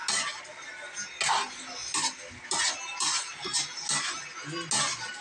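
Metal spatula knocking and scraping against a stainless steel wok while stirring chicken pieces in a thick sauce, with a sharp clack every half second to second, about eight in all.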